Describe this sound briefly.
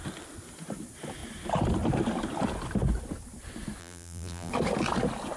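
Close handling noise of a soft plastic bait being rigged on a hook: rustling, taps and irregular knocks against the boat.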